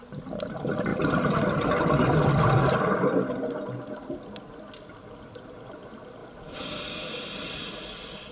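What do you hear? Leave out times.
Scuba regulator breathing heard underwater.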